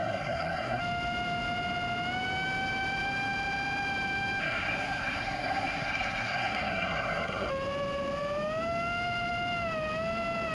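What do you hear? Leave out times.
Brushless motors and propellers of a five-inch Nazgul Evoque F5 FPV quadcopter whining in flight.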